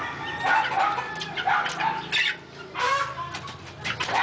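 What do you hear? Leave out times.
Caged gamecocks clucking and calling in short repeated bursts, with scattered sharp knocks and clicks among them.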